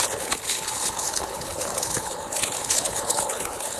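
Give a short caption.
Onewheel's fat tyre rolling fast over dry leaves and twigs, a continuous crunching and crackling. A steady whine from the board's hub motor runs under it.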